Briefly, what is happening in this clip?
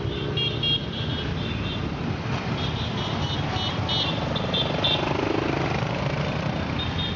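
A procession of motorcycles riding slowly past, their engines making a steady mixed drone. Short high-pitched tones come and go over it again and again.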